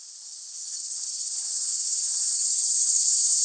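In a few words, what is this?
cricket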